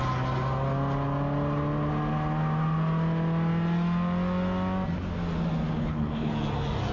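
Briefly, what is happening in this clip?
Tuner race car's four-cylinder engine at full throttle from inside the cabin, its pitch climbing steadily.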